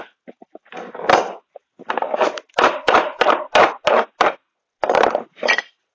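A run of sharp knocks and thwacks on a workbench while scrap is being worked apart. There are a couple of blows early, then about three a second for a couple of seconds, and a few more near the end.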